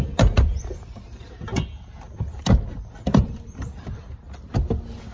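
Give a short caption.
Seat frame of a Mercedes-Benz A-Class (W168) knocking and clunking against the floor mounts as the seat is manoeuvred and its front lined up with the mounting points: about a dozen sharp, irregularly spaced knocks, some in quick pairs.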